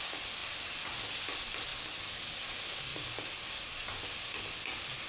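Mushrooms, onion and garlic sizzling in oil in a wok on high heat, stirred with a wooden spatula that clicks and scrapes lightly against the pan, with one sharper tap near the end.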